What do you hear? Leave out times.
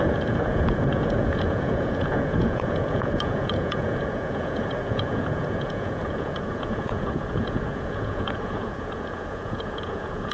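Steady rumble of a container freight train that has just passed, fading slowly as it moves away. Sharp, irregular ticks sound throughout.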